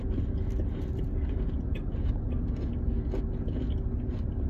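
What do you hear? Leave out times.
Dry clay ball being crunched and crumbled: a dense run of small crisp crunches and crackles.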